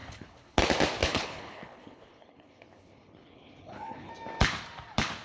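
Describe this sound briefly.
Consumer fireworks going off.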